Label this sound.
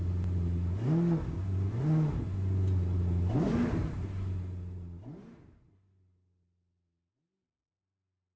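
car engine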